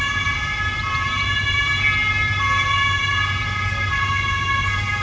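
Emergency sirens sounding during a building fire: several steady high tones overlapping, held without a break, over a low hum.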